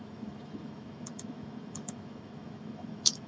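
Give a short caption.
Computer mouse clicks.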